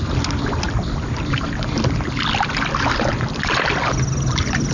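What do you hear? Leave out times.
Steady low drone of a distant motorboat engine, with scattered small clicks from a spinning reel being handled and cast.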